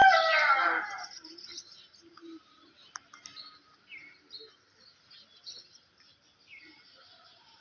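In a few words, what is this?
rooster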